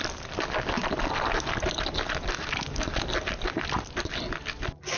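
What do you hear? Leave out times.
Close-miked eating sounds: wet chewing, crunching and squishing of food in quick, irregular clicks.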